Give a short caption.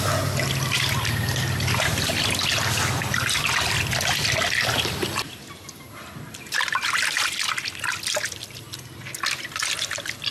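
Water splashing, sloshing and dripping as raw pork ribs are washed by hand in a clay pot of water, in bursts with short pauses between.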